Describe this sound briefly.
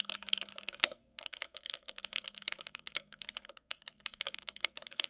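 Fast, continuous typing on an E6.5 gasket-mount mechanical keyboard with lubed Mauve linear switches, first wearing Infinikey Islander PBT keycaps.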